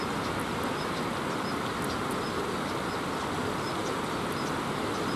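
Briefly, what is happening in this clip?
Steady rush of flowing river water.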